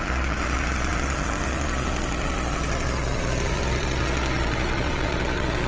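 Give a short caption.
Mahindra Yuvo 585 tractor's four-cylinder diesel engine running steadily under load while driving an 8 ft Maschio Virat rotavator that churns through the soil with its lever fully down, at full working depth.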